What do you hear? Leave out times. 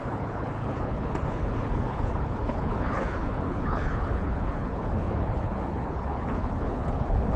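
Steady low rumble of highway traffic on an overhead bridge, swelling a few times as vehicles pass.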